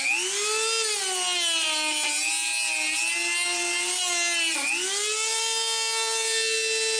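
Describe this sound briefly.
Rotary tool with a small cutoff disc cutting into the plastic housing of a refrigerator water filter along its seam. The motor's high whine sags in pitch whenever the disc bogs down in the cut and climbs back toward full speed when pressure is eased, over and over.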